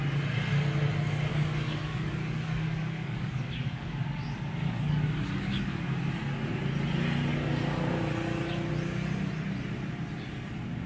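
A steady low mechanical hum, with a few faint short high chirps.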